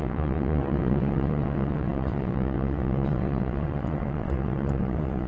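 Steady low rumble of a distant approaching train, a doubleheader of two PL42AC diesel locomotives, not yet close.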